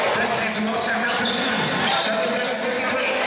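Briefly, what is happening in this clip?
Basketball bouncing on a hardwood gym floor during play, amid many voices of players and spectators echoing in a large hall.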